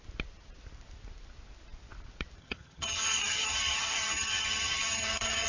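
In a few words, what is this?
leaf blower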